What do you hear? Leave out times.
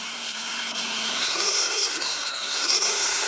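Old aluminum-case Skil 1/4-inch corded drill, with a mounted grinding stone in the chuck, running on a speed controller. Its motor whines steadily at about half speed.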